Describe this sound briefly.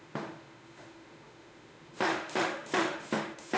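A cleaver chopping an onion on a white plastic cutting board: a couple of single knocks.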